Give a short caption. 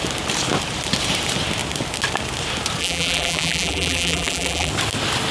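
Small twig campfire crackling, with sharp pops scattered throughout.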